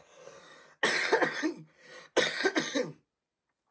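A man coughs twice into his fist, each cough lasting about a second, after a quieter breathy sound at the start.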